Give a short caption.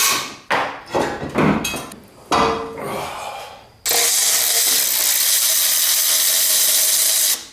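Milwaukee cordless ratchet spinning bolts out of a turbo manifold.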